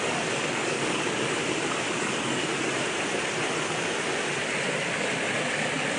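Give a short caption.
Creek water running over rocks: a steady rush of flowing water.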